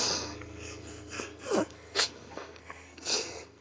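A few short, breathy vocal puffs and a quick falling sigh from a person, with a faint steady low hum underneath.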